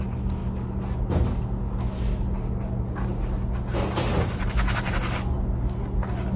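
Stiff hog-hair brush dragging oil paint across a stretched canvas: a few short strokes, then one longer, scratchy stroke about four seconds in, over a steady low hum.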